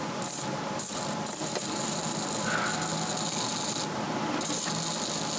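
Micro hobby servo buzzing faintly in on-off stretches of about a second, with a few light clicks, as its arm moves and jitters. The buzz is the servo's vibration that the owner is trying to track down.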